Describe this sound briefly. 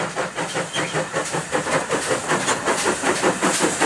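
GWR 8750-class 0-6-0 pannier tank steam locomotive working a passenger train, its exhaust chuffing in a regular beat with hissing steam.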